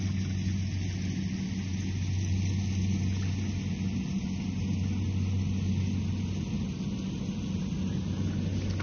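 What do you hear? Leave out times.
An engine running steadily with a low hum, over a continuous hiss.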